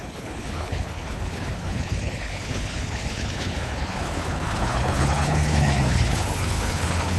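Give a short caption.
Traffic on a wet city street.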